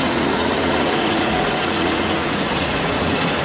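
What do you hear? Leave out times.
Army Black Hawk helicopter hovering low overhead, its rotor and turbine making a loud, steady drone.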